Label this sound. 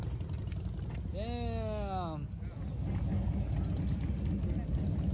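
motorcycle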